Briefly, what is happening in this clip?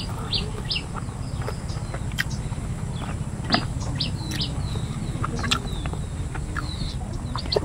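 Birds chirping over and over in short high calls, with scattered clicks and smacks from someone eating by hand, over a steady low rumble.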